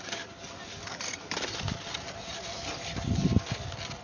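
Skis sliding and scraping over packed snow, with wind and handling rumbling on the phone's microphone; a louder rumble a little past three seconds in.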